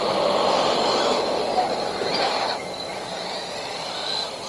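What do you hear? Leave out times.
WLtoys A959 1/18-scale RC buggy driving, its 390 brushed electric motor and drivetrain giving a steady whirring run of noise.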